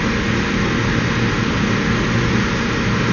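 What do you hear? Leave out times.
Steady low hum with an even hiss: constant background room noise, with no distinct knocks or clicks.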